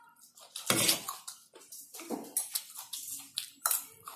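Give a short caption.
A person eating fried noodles: chewing and mouth noises, with a spoon and fork knocking and scraping on a plate, in short irregular bursts.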